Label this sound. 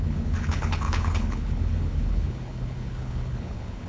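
spray can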